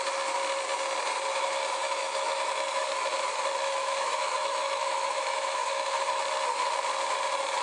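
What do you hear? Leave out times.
Gas-fired live-steam model locomotive under steam on a stand.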